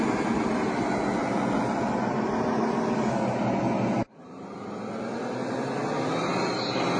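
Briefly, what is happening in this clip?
Radio-controlled model dump truck running, a steady engine-like hum with several pitches that drift as the throttle changes.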